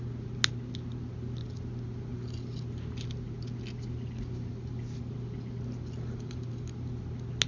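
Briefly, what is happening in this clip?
Plastic Lego pieces being handled.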